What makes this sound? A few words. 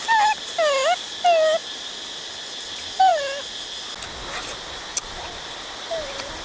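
monkey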